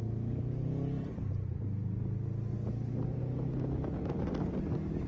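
Subaru WRX STI's turbocharged flat-four engine running steadily while driving, heard from inside the cabin along with road noise.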